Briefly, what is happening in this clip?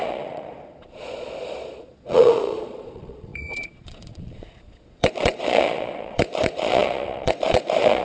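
Smith & Wesson M&P Pro Series 9mm pistol fired in quick strings of shots, each crack trailing a short echo, the last string the longest. A shot timer beeps shortly before most strings.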